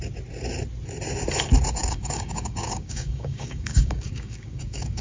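Pencil lead scratching faintly across paper in short drawing strokes, with a couple of soft bumps of the hand on the paper.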